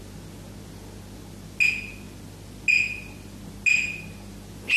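Workout interval timer counting down: three short beeps about a second apart, then a longer beep beginning near the end, marking the end of the hold interval.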